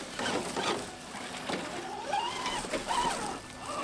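Electric motor and drivetrain of a 1/10 scale RC crawler whining in short rising-and-falling bursts as the throttle is blipped, with small clicks and cracks from the tyres climbing over twigs and brush.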